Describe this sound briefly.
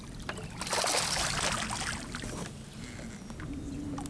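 Wind on the microphone and choppy water slapping the hull of a bass boat, a steady low rumble.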